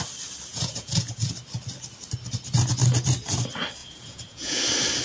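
Pencil scratching on paper in quick, repeated short strokes as hair is sketched onto a portrait drawing, turning into a steadier rubbing hiss near the end.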